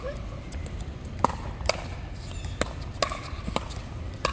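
A pickleball rally: sharp pocks of paddles striking the plastic ball, with the ball bouncing on the hard court, about seven in all at irregular intervals of half a second to a second.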